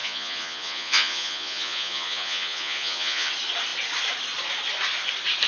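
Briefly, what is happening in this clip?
Water running from a kitchen tap, with dishes and cutlery clinking.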